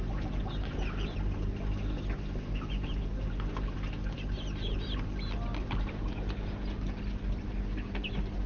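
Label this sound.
chicken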